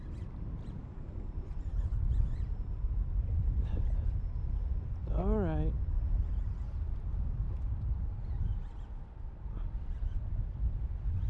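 Steady low rumble of wind on the microphone and choppy water around a kayak in rough swells, with a few faint clicks and one short hum from the angler about five and a half seconds in.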